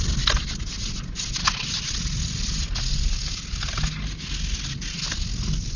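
Sandpaper rubbed by hand over the polyurethane finish on the back of a 1971 Fender Precision Bass neck, in irregular back-and-forth strokes.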